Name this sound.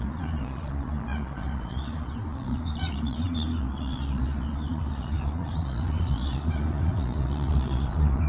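birds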